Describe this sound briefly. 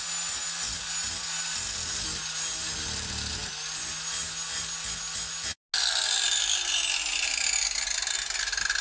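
Angle grinder running steadily with a high whine as it grinds the head off a bolt.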